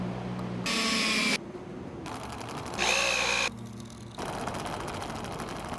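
A quick sequence of workshop power-tool sounds: a motor humming, then two short, loud bursts of a drill-type power tool running, the second with a rising whine, with quieter tool noise between and after.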